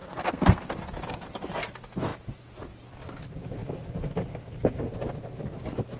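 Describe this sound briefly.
Handling noises as a PS4 console and its cables are set in place: scattered light knocks, clicks and rustling.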